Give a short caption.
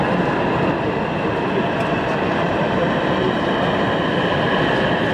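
Gauge 0 model diesel locomotive running steadily along the layout's track with its passenger coaches, the motor and wheels making a continuous rolling hum with a faint whine, and a couple of light clicks from the track.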